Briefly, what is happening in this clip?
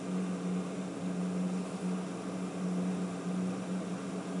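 Everlast PowerTIG 210EXT inverter TIG welder running just after power-on, its cooling fan giving a steady hum and rush of air. The sound is loud, like a jet engine.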